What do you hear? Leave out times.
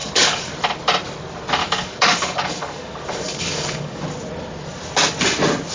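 Irregular clicks and knocks of hands handling a snowblower's plastic and metal parts while checking it over.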